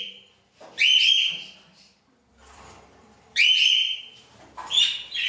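Cockatiel calling: about five loud, shrill, whistled contact calls of half a second or so each, with short gaps between.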